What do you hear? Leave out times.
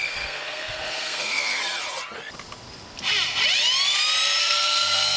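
Power drill driving screws into a 2x4 wood frame.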